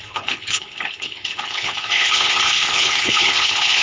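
A metal spatula scrapes and taps against a steel kadai as onion and ground-spice masala is stirred in mustard oil. About two seconds in, a loud, steady sizzling starts suddenly and continues.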